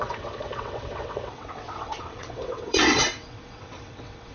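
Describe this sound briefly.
Metal kitchenware clinking against a stainless steel pot: a few light taps.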